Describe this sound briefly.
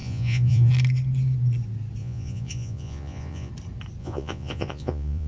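Small clicks and a brief scrape of nail-stamping tools being handled on a metal stamping plate.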